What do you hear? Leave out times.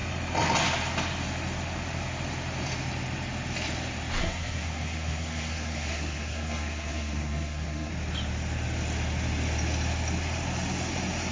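Tractor's diesel engine and tow-behind rotary mower running, a steady low drone.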